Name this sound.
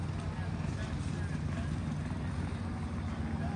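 engine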